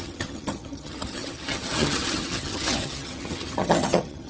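Bubble wrap rustling and crinkling as a hand digs into a packed box and draws out a cylindrical battery cell, with a dull knock about three and a half seconds in.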